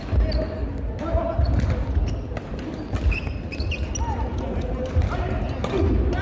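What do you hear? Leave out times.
Badminton rallies on an indoor wooden court: sharp racket strikes on the shuttlecock, thuds of footwork and short squeaks of court shoes on the floor, over a steady murmur of voices in a large hall.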